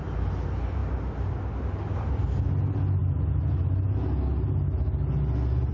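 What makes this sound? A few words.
rumble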